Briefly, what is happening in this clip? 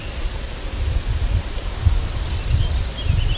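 Wind buffeting the microphone in uneven gusts.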